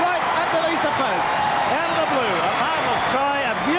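A man's voice talking over steady crowd noise from the stadium after a try.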